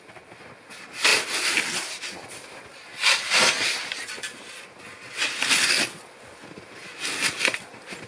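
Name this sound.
snow shovel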